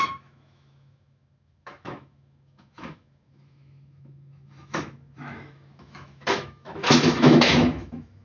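Scattered knocks and taps of tools being handled, then near the end about a second of clattering as a long spirit level is set down among tools on a cluttered workbench.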